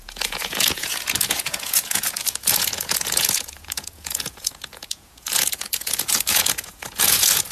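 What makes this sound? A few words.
plastic bag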